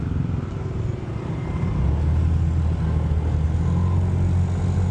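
Motorcycle running and pulling away from a stop, a steady low rumble that grows louder about two seconds in as it gets moving.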